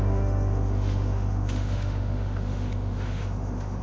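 A low, steady rumbling drone that slowly fades, with faint hissy rustles above it.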